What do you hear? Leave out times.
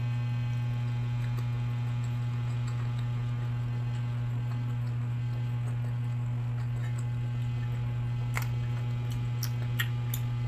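A steady low electrical hum runs throughout and is the loudest sound. Over it come scattered faint clicks and wet mouth sounds of eating with the fingers, bunched in a few stretches.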